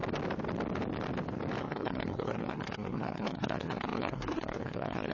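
Steady wind buffeting on a camera mounted on the outside of a Jeep CJ7 driving fast on a dirt road, crackling throughout, with the vehicle's running and tyre noise underneath.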